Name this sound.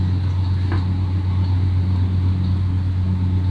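hum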